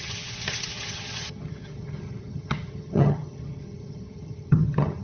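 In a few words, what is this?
frying pan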